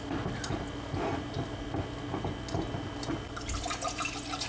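Wing corkscrew drawing the cork from a wine bottle, with a few sharp clicks and knocks. About three and a half seconds in, red wine starts pouring from the bottle into a glass.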